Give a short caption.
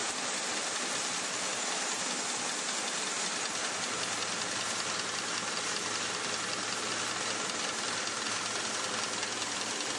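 Rice crust production line machinery running.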